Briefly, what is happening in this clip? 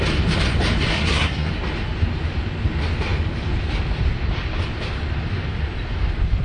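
Freight wagons loaded with logs rolling slowly past, wheels clattering over the track over a steady low rumble.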